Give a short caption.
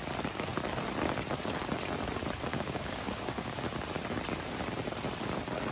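Heavy rain falling steadily: a dense, even hiss of rain hitting hard surfaces, with single drops ticking through it.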